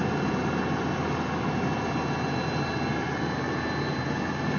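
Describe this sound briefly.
Light single-engine propeller aircraft's engine and propeller running at low power, heard from inside the cockpit while the plane taxis.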